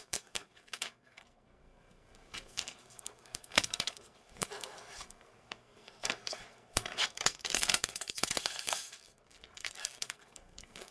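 Clear protective plastic film being peeled off a new aluminium laptop, crinkling and crackling in irregular bursts that are busiest in the second half.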